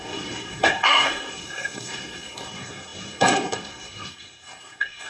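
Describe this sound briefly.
Popped popcorn being tipped out of a stainless steel pot into a bowl: a dry rustle with metal clanks of the pot.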